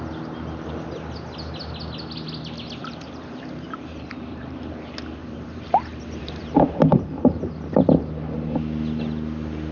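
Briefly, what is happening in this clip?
Kayak on calm water.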